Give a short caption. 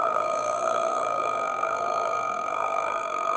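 A man's voice holding one long, steady "uhhh" filler sound without a break.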